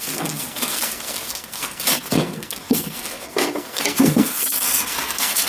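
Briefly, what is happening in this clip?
Packaging being handled: foam packing inserts rubbing and knocking and a plastic wrapping bag rustling as a sewing machine is worked out of its box.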